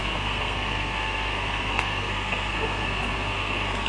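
Steady background hiss with a low mains-type hum, the recording's noise floor in a small room, with one faint click about halfway through.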